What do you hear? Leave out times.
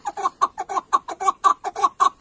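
Chukar partridge calling.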